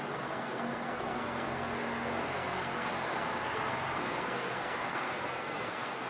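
City street traffic: cars and double-decker buses running past in a steady wash of road noise, with a low engine hum that stands out for a second or two near the start.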